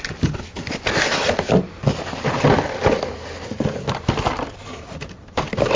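A corrugated cardboard shipping case being torn open and its contents handled: rustling and scraping of cardboard and packaging cards, broken by several sharp knocks and taps.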